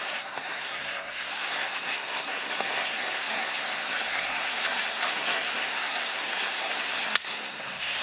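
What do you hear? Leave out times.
Mini blowtorch burning with a steady hiss as its flame is played over dried-out electrolytic capacitors.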